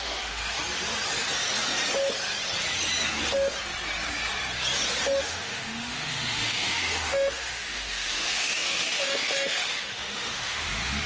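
Radio-controlled off-road race cars running around the track, their high motor whine rising and falling as they accelerate and brake. Six short beeps of one pitch cut through, the kind a lap-timing system gives as a car crosses the line. A deeper engine sound swells and fades twice.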